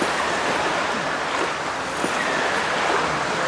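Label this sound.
outdoor ambience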